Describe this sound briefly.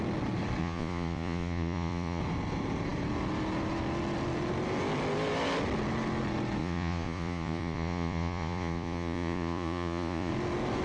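Sprint car's V8 engine heard on board at speed.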